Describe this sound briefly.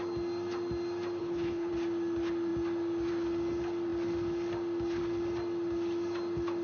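Numatic Henry cylinder vacuum cleaner running steadily with a constant pitched hum as its floor tool is pushed over a rug. Frequent small clicks and rattles run through it as crushed crisp crumbs are drawn up the hose.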